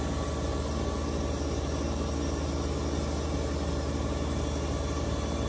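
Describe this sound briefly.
Kubota BX2380 sub-compact tractor's three-cylinder diesel engine running steadily under load, driving a front-mounted Kubota BX2816 two-stage snowblower that is throwing snow.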